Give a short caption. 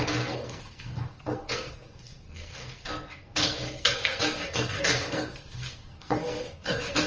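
Scissors snipping through a vinyl wrap sheet and its paper backing.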